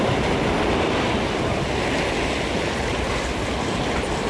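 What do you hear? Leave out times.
Sea waves breaking and washing over jetty rocks, swelling and easing, with wind buffeting the microphone.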